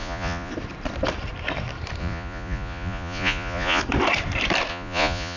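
Clear plastic packaging being handled and pulled open, giving irregular clicks and crinkles, with a cluster of sharper snaps about three and a half to four and a half seconds in.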